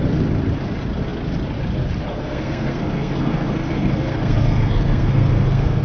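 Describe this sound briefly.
A heavy engine running with a low, steady hum over street noise.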